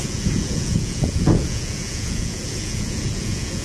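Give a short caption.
High-pressure washer spraying a water jet onto a car: a steady hiss over a low rumble.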